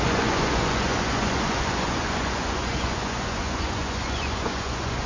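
Steady outdoor wind noise on the microphone, with an unsteady low rumble of buffeting. A couple of faint high chirps come through, one about halfway and one near the end.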